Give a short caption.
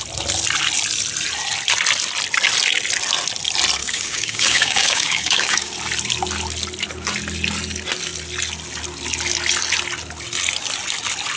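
Water pouring from a garden hose, splashing and trickling into soil-filled plant pots and onto the ground.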